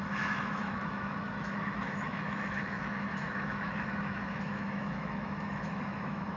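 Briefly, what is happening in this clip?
Diesel locomotive engine running steadily at idle, a constant low hum over a rumble.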